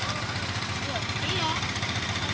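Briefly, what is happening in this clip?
An engine idling steadily, with a fast, even low rumble, while voices talk over it.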